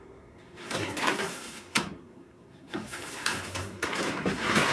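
Oven door and rack being handled while cookies are checked mid-bake: scraping and shuffling, with a sharp knock about two seconds in.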